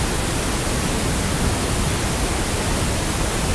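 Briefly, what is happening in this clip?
Steady, even wash of static-like noise on a recorded track, with no beat or pitch.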